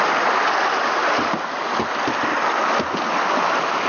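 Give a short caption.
Rapids churning and splashing along a canoe's side in a steady, loud rush.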